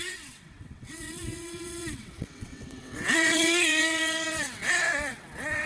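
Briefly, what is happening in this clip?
HPI Savage radio-controlled monster truck driving, its motor revving up and down in repeated bursts with a buzzing note that rises and falls.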